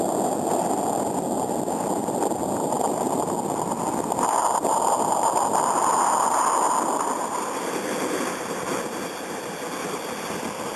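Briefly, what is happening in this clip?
Breaking surf washing around a kayak, mixed with strong wind noise on the microphone.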